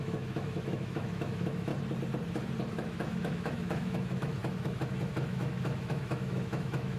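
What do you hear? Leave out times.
Modenas Dinamik 120 motorcycle's single-cylinder engine idling steadily in neutral, being warmed up after standing unused for a long time.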